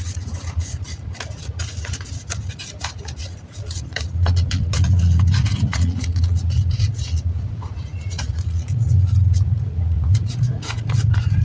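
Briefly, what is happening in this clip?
Sheet of origami paper crackling and rustling as it is folded and creased by hand, in many short scratchy crinkles.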